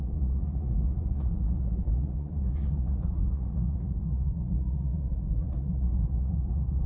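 Steady low rumble of a car driving, engine and road noise heard from inside the cabin, with a few faint clicks.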